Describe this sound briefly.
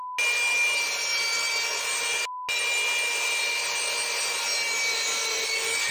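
Corded electric drill spinning a PVC-pipe wheel with a wooden core, mounted on a screw in its chuck, while a flat file is held against the turning wheel and rasps over the motor's whine.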